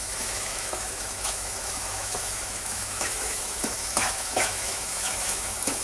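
Mashed potato frying in desi ghee in a non-stick pan, sizzling steadily, while a wooden spoon stirs sugar through it, with a few scattered knocks and scrapes of the spoon against the pan.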